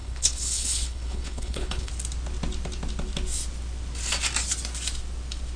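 Clear rubber stamp, plastic stamp sheet and acrylic stamping block handled on a craft table: several short rustling scrapes, with a few light plastic taps and clicks in the middle, as the stamp is set on the block and inked.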